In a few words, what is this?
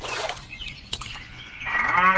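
cow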